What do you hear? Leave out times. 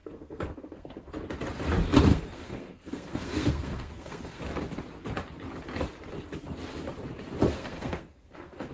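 Leather sofa cushions creaking and clothes rustling as a person stirs, sits up and shifts on the couch, with a few sharper creaks and knocks along the way.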